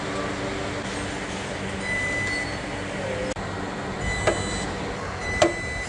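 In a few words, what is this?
spot welder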